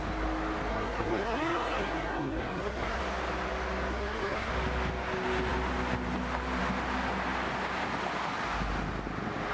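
A loud, steady low rumble overlaid with sustained droning tones that hold for a second or two and then shift in pitch. This is the unexplained sound heard from the sky, like the strange sky sounds reported worldwide.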